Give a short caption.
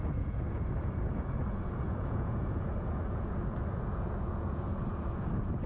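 Steady wind rush and road noise on an action camera's microphone while riding an electric bike, with a faint thin whine running underneath.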